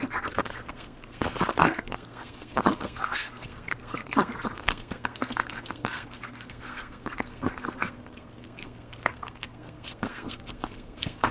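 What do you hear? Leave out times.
Short-haired chihuahua gnawing a crunchy dried duck leg treat: irregular crunching and cracking bites, in uneven runs with several louder clusters.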